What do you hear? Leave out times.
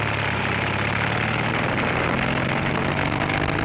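Triumph Bonneville's parallel-twin engine with wind rush, heard from the rider's seat.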